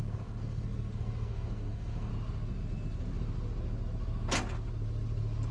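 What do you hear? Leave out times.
A steady low hum runs throughout, with scattered knocks and clicks.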